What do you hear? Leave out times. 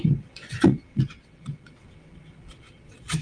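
Small kitchen knife cutting a peeled apple into pieces on a wooden cutting board: irregular crisp cuts and soft knocks of the blade on the board.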